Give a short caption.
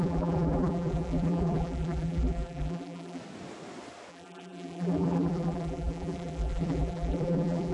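Distant thunder rumbling in two long rolls.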